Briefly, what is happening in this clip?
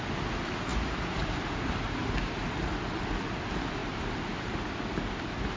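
Steady rushing of a mountain stream in the gorge below, heaviest in the low end, with faint regular footsteps of a walker on the path.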